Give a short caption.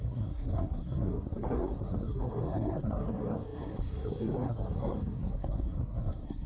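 Wind buffeting an action camera's microphone in gusts.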